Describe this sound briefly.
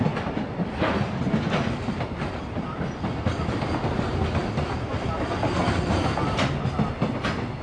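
Freight train's container flatcars rolling past, wheels clattering over rail joints in a steady clickety-clack with occasional sharper clicks.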